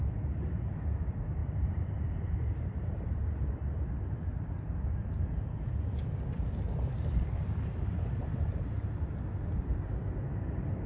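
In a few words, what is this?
propeller plane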